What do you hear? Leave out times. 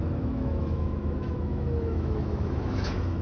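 Bus engine and drivetrain heard from inside the saloon.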